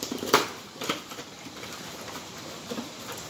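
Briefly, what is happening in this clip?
Hard objects being handled.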